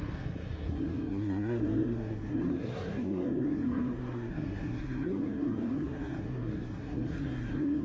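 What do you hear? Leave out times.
Onboard sound of a KTM four-stroke motocross bike at full race pace, its engine revving up and dropping back over and over as the throttle is opened and closed through the ruts, jumps and corners.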